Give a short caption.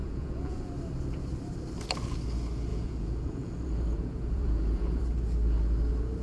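SsangYong Korando 2.9 TD's five-cylinder turbodiesel and drivetrain rumbling low as the vehicle drives slowly over an overgrown dirt track.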